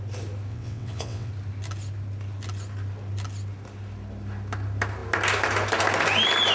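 Hand clapping breaks out about five seconds in and carries on loudly, after a quieter stretch of faint taps over a steady low hum. A high, wavering call rises and falls above the clapping near the end.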